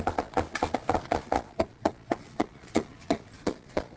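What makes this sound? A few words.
plastic popping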